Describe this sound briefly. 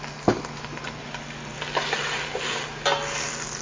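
Diced celery, carrots and onions (mirepoix) sizzling in butter in a stainless steel pot while being stirred, over a steady low hum.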